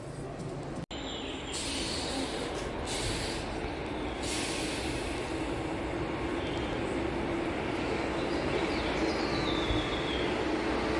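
Large diesel coach engine running close by, a steady low drone that slowly grows louder as the bus pulls up to the bay. A faint high falling whine comes about nine seconds in.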